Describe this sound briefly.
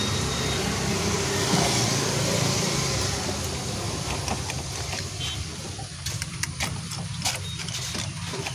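A vehicle engine running steadily with a low hum.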